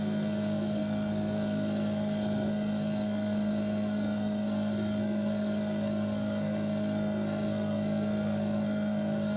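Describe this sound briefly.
Airbus A330-300's Rolls-Royce Trent 700 turbofan engines at climb power, heard inside the passenger cabin: a loud, steady drone of constant hum tones over rushing airflow noise.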